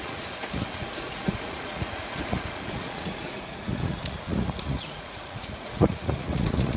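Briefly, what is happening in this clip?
Bicycle in motion: an uneven low rumble of wind and road noise on the microphone.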